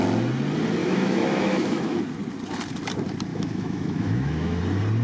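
Off-road 4x4's engine revving as it works through deep peat mud, its pitch climbing briefly at the start and again in a long rise near the end.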